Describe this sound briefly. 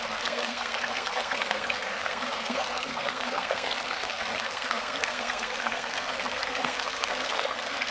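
Shallow creek water running in small riffles over flat rock ledges: a steady, even babble throughout.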